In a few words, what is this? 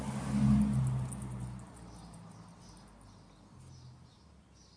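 vehicle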